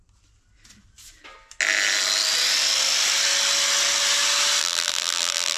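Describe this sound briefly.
A few light handling clicks.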